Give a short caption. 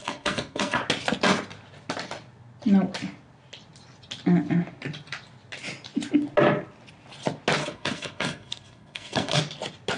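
A deck of oracle cards being shuffled by hand.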